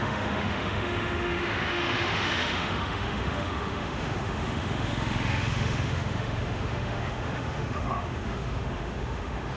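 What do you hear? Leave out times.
Roadside traffic: cars, trucks and motorcycles passing.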